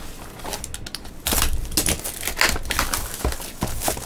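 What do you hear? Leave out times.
Clear plastic shrink wrap being torn and crumpled off a cardboard trading-card box by hand: a run of loud crinkling and tearing crackles.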